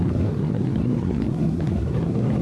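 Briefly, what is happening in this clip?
Motorboat under way at speed: a steady, loud rumble of engine and churning wake, with wind blowing on the microphone.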